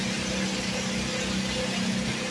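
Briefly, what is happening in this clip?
Steady low hum of electric generators, running because grid power is out in a blackout, under the even hiss of rain falling on the wet street and leaves.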